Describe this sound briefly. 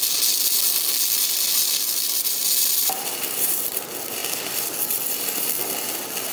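Stick (arc) welder burning 2.5 mm electrodes, welding thin steel checker plate into a steel frame.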